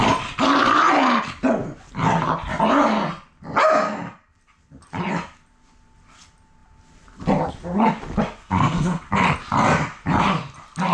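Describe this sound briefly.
Two dogs play-fighting, growling and barking in rapid short bursts.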